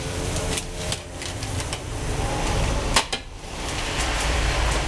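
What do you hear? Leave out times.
Steady low rumble of an open burner flame and broth boiling in a large aluminium wok.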